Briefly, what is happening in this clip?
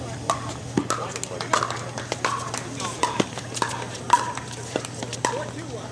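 Irregular hollow pops of pickleball paddles striking plastic balls on the surrounding courts, overlapping one another, over indistinct chatter of players and spectators and a low steady hum.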